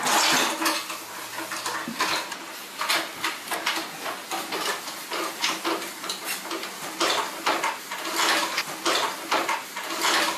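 Kitchen clatter: dishes and cooking utensils clinking and knocking again and again, over a faint steady hum.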